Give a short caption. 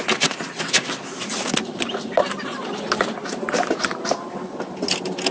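Irregular small metallic clicks and taps of a screwdriver working the screw terminals of a subwoofer plate amplifier as the power wires are fitted and tightened.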